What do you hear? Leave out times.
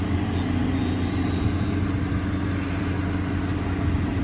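A vehicle engine idling steadily close by, a low even hum.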